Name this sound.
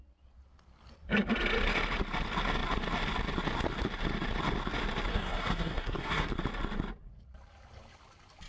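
toy truck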